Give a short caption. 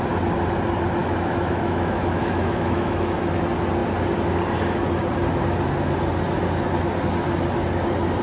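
Train running with a steady, even noise, a low hum and a constant higher tone underneath.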